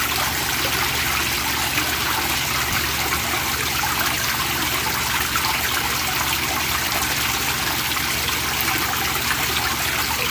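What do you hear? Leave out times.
Pond fountain splashing steadily onto the surface of a koi pond.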